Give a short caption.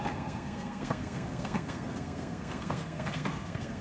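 Railway carriages rolling past, a steady rumble with the wheels clicking over the rail joints.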